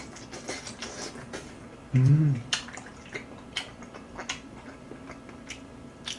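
Close-up chewing and wet mouth clicks of a person eating grilled sausage and mushrooms, with a brief hum-like voice sound about two seconds in, the loudest moment.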